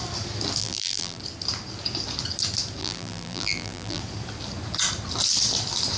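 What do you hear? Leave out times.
Close-up chewing and crunching of crisp mouthfuls of green papaya salad and raw vegetables, with wet mouth clicks and smacks. The crunches come irregularly.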